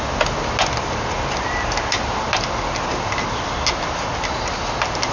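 Small, irregular metallic clicks, about ten of them, as a screwdriver works a short screw through a mudguard stay fitting. The loudest click comes right at the start.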